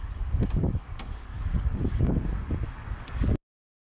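Footsteps on a wooden deck ramp, a thump about every half second, over a low rumble of wind on a small action-cam microphone. The sound cuts off abruptly to silence about three and a half seconds in.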